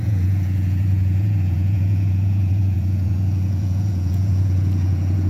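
A truck engine running steadily at an even speed, a loud low drone with no change in pitch.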